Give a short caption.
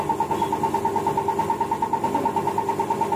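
A machine running steadily: a continuous drone holding two hum pitches, pulsing fast and evenly.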